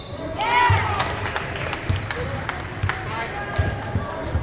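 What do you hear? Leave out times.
Sounds of a youth basketball game on a hardwood gym floor: a ball dribbling, sneakers squeaking, and players and spectators calling out.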